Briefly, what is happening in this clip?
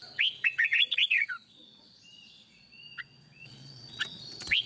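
Red-whiskered bulbul singing.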